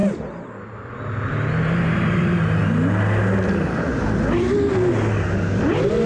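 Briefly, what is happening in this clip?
Brushless motors of an FPV quadcopter spinning 5-inch Azure Power 5150 props on a 5S battery, heard through the onboard camera.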